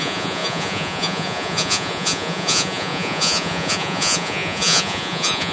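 Rosy-faced lovebirds giving short, high squeaky chirps, a dozen or so at irregular intervals, over a steady low hum.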